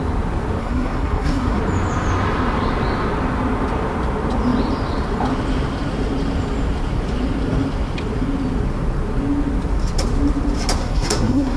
inner yard with pigeons and train
5 February 2011, 06:26